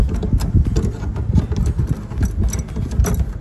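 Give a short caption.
Irregular light clicks and taps of tools and wires being worked at the terminals of a pool timer mechanism while it is unwired, over a steady low rumble.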